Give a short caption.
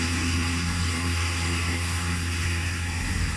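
A remote-control lawn mower's 35cc two-stroke petrol engine running fast as it cuts grass.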